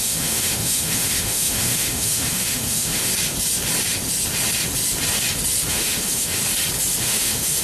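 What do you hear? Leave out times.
Amada FOM2 3015 NT CO2 laser cutter working 3/16-inch hot-rolled steel: a loud, steady hiss of the cutting jet.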